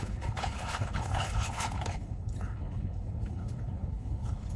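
Close-up eating sounds: a man chewing Arby's curly fries, with dense crackling for the first two seconds and quieter, sparser mouth sounds after, over a steady low hum.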